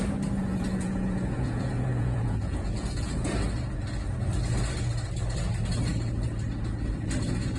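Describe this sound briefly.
A car driving slowly along a street: a steady low engine hum over road noise.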